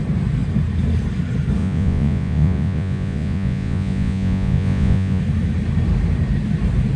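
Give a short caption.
Freight train's autorack cars rolling past a grade crossing: a steady low rumble, heard from inside a stopped car.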